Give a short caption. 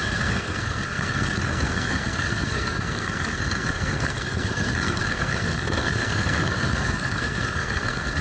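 Motorcycle running at steady speed on the road, its engine droning under heavy wind noise buffeting the microphone in a strong crosswind.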